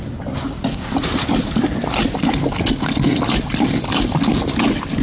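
Horse eating feed from a plastic bucket: irregular crunching and chewing with small knocks and rustles, a few a second.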